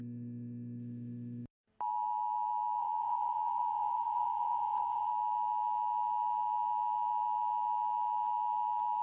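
Emergency Alert System attention signal: a steady two-tone alert (853 and 960 Hz) held for about eight seconds, starting about one and a half seconds in after a moment of hum and a brief dropout.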